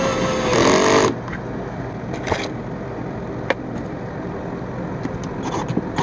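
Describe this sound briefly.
Cordless drill-driver driving a screw on a low torque setting. Its motor whine drops slowly in pitch as the screw draws in.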